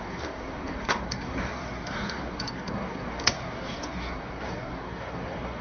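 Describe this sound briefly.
Small clicks and rustles of a cigarette being taken from its pack.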